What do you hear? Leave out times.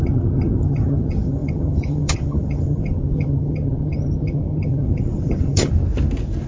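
Car driving in traffic, heard from inside the cabin through a dash recorder: a steady low rumble of engine and tyres whose pitch shifts as the car slows and moves off.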